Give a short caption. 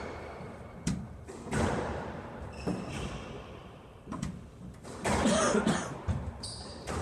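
Squash rally.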